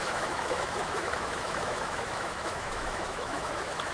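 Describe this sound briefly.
Shallow river running over a stony cobbled bed.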